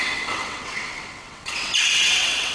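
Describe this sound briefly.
A badminton rally.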